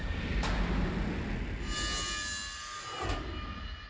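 Dramatic soundtrack effects: a deep, steady rumble with a hit about half a second in and another near the end, and a bright metallic shimmer joining about two seconds in.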